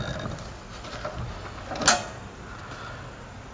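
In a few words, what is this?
propane heater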